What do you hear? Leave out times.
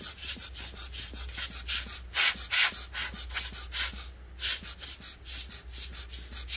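Dust being cleaned out of a laptop heatsink.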